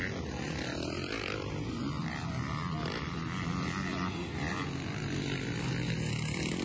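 Motocross dirt bikes' engines running and revving on a race track, a steady loud engine sound.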